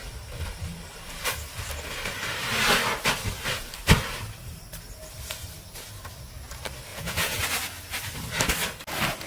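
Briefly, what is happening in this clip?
Unhusked rice being scooped by hand and poured from a woven tray into a woven plastic sack.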